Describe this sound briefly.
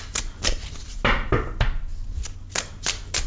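A deck of tarot cards being shuffled by hand.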